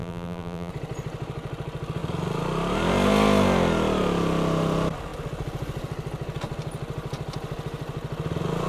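KTM Duke 200's single-cylinder engine running at low revs with an even chug, then revving up and back down in pitch about two to five seconds in before the throttle is shut sharply, and settling back to a low steady chug.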